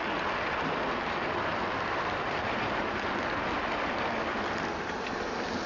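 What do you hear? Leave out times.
Model train running on the layout's track: a Bachmann Caledonian Railway 812 Class locomotive hauling a rake of Hornby LMS Stanier coaches, giving a steady rolling noise of wheels on rail.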